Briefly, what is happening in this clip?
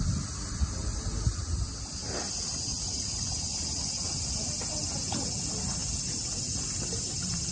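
Steady high-pitched insect chorus in the trees.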